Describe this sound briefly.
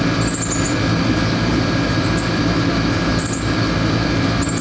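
Steady machine hum with several fixed tones.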